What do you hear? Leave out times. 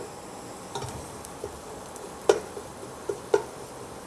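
Spatula knocking and scraping against a pot in quick, irregular clicks while stirring chopped garlic and onions, with a faint sizzle of the oil underneath.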